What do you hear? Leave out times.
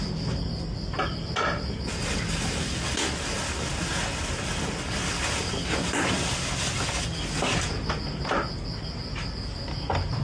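Steady high insect chirring.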